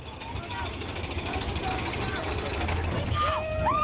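Mine-train roller coaster running along its track with a steady low rumble and rattle. Near the end, riders' voices rise into shouts.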